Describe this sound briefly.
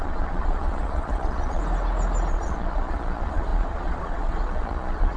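Diesel multiple unit's underfloor engines running steadily, with a deep hum under a broad rumbling noise.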